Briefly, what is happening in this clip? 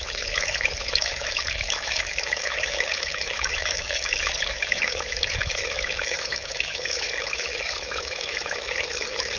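Small mountain stream babbling and trickling over rocks, a steady rush of water.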